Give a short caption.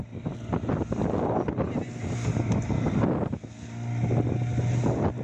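Fishing boat's engine running steadily under way, with repeated sharp knocks and wind buffeting the microphone.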